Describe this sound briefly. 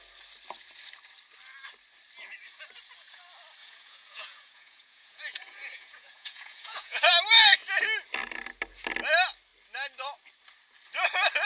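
Mountain bike tyres splashing through a shallow flooded lane, a steady watery hiss, with several short bursts of voices calling out.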